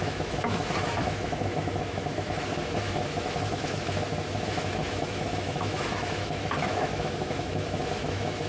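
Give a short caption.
Spinach and king prawns sizzling in a non-stick frying pan while a wooden spatula stirs them, with occasional short knocks of the spatula against the pan.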